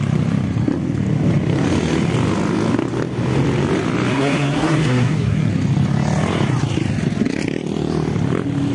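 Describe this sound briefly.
Motocross dirt bike engines revving and running on a dirt track, the engine pitch shifting up and down as the riders throttle on and off.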